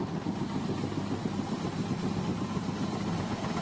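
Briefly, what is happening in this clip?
Heavy diesel engine of a large crawler bulldozer running steadily under load.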